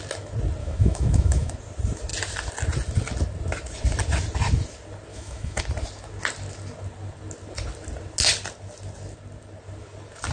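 Hands handling clear plastic acrylic-stand pieces and their case: scattered plastic clicks, light crinkling and soft knocks on the table, with one sharp snap about eight and a half seconds in.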